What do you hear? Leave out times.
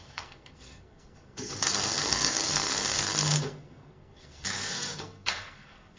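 Stick (arc) welder crackling and hissing as the rod strikes and burns against steel.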